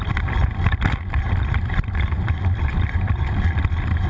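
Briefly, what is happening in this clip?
Wind rumbling steadily on a handlebar-mounted GoPro's microphone as a bicycle rides along a city road, mixed with tyre-on-road noise. Frequent small knocks, typical of the bike and camera mount jolting over bumps, come through it.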